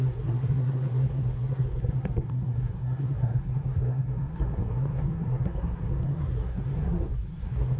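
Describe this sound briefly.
Steady wind rush and road noise on the microphone of a camera riding on a racing bicycle in a bunch race, with a few faint ticks.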